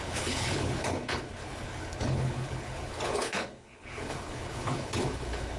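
Tools and metal chainsaw parts being handled on a workbench: a series of sharp knocks and clunks, irregularly spaced, over a low steady hum.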